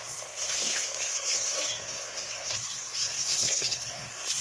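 Water from a garden hose splashing onto a wet concrete roof as it is washed down, a steady hiss.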